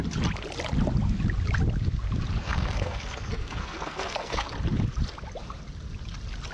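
Water sloshing and splashing irregularly as people wade and grope for fish by hand, over a low rumble of wind on the microphone.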